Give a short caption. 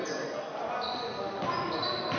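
Basketball being dribbled and sneakers squeaking on a hardwood gym floor during a game, with short high squeaks scattered throughout and indistinct voices of players in a large gym.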